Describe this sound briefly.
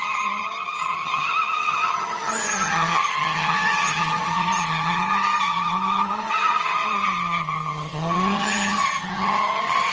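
Nissan 200SX drift car doing smoky burnout circles, its engine revving up and down in quick waves as the throttle is worked, over a steady tyre squeal.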